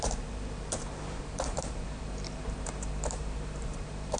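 Laptop keyboard keys being tapped: a dozen or so short, irregular key clicks as numbers are typed in.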